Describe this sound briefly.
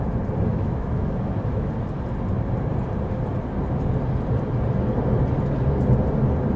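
A steady sleep-noise track: an even, deep hiss with most of its weight in the low end and little treble.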